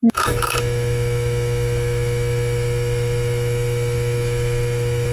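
Electrical buzz of a neon sign switching on: a few crackling clicks, then a steady mains-frequency hum.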